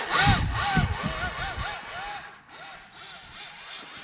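RC snowmobile's electric motor whining, rising and falling in pitch about three times a second as the throttle is pulsed, over the hiss and rumble of the track churning snow. The sound fades in the second half as the sled moves away.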